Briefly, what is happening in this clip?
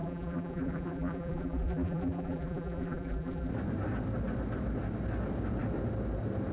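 Steady running noise inside the cab of a ČD class 363 electric locomotive travelling at speed: a dense rumble of wheels on rail and running gear, with faint steady tones through it.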